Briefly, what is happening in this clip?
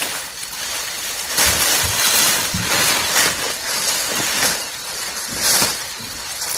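Sweet potato vines and leaves rustling irregularly as they are pulled up and gathered by hand, with a few brief louder swishes along the way.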